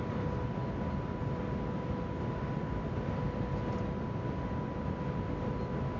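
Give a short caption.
Cabin noise of the Shanghai Transrapid maglev train running at just over 300 km/h and still gaining speed.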